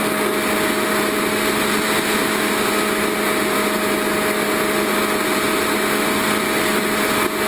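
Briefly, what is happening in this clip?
Model airplane's motor and propeller running steadily in flight, with rushing air, heard from a camera on board.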